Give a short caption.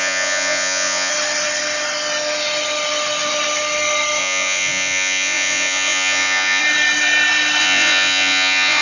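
Router spindle of a two-axis CNC wood copy-turning lathe running with a steady high whine as it cuts the spinning wooden blanks, with a continuous hiss of wood being milled into turned spindles.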